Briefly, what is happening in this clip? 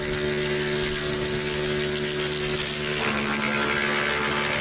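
Stationary 11 kW, 400 V electric wood chipper running with a steady hum while it chips a long branch fed into its hopper.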